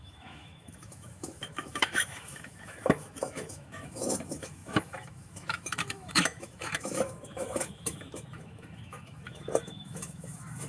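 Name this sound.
metal parts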